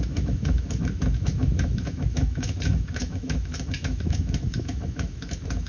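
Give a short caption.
Rapid run of sharp metallic clicks as .22 LR cartridges are stripped one after another from an AR-style .22 conversion magazine with a hand unloader tool and drop onto the pile, over a low rumble of handling.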